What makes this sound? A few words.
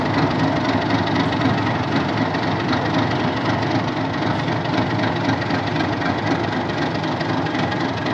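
diesel locomotive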